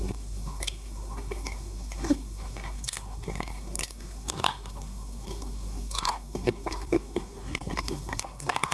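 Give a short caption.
Close-miked eating: chewing, lip smacks and wet mouth clicks as pieces of food coated in thick chocolate sauce are bitten and chewed.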